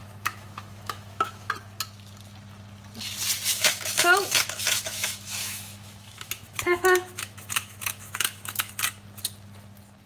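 Canned tuna is scraped from its tin with a fork into a frying pan of tomato and sweetcorn sauce and stirred in with a wooden spoon, giving sharp clicks and taps of metal and spoon against tin and pan. A spell of loud sizzling comes about three and a half seconds in. A steady low hum runs underneath.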